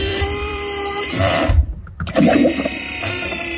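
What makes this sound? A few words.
hydraulic pump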